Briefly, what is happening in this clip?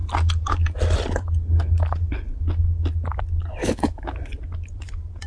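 Close-miked mouth sounds of a person eating spoonfuls of soft food: continual wet chewing clicks.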